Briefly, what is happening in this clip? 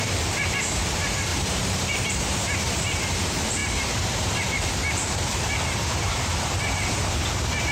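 Birds calling in woodland: many short calls repeated in quick runs, with scattered brief high chirps, over a steady low rumble.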